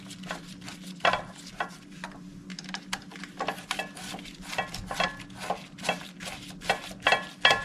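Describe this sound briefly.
Light metallic clicks and clinks of a 5 mm hex key turning the brake-pad retaining screws out of a Honda GL1500 Gold Wing's front brake caliper, coming in irregular runs, over a steady low hum.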